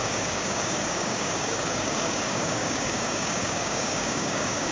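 Rushing water of a flooded stream, a steady even noise with no let-up.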